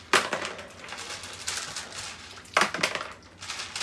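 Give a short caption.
Water sloshing in a plastic tub of glass marbles.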